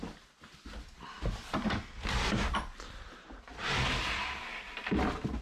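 Footsteps, knocks and rustling from someone moving through a cluttered room and handling things, with a heavy thump about five seconds in, then a door being handled near the end.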